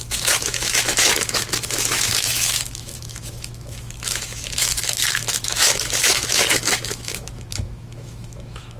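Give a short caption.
Trading cards sliding and flicking against each other as a stack is flipped through by hand, with a foil pack wrapper crinkling and tearing; the rustling comes in bursts with short pauses between them.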